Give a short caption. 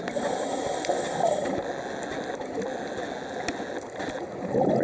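Scuba diver breathing through a regulator underwater: a short high hiss on each inhale.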